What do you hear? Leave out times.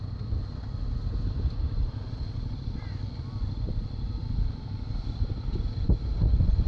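Wind buffeting an action camera's microphone in gusts.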